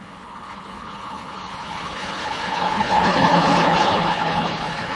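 Red ÖBB diesel locomotive passing close by on the platform track: its engine and wheels grow louder to a peak a little past the middle, then fade. A steady whine drops slightly in pitch as it goes by.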